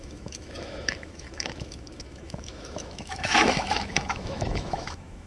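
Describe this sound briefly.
Handling noise from unhooking a caught perch over a bucket of water: a run of sharp clicks and rustles against the chest-worn camera.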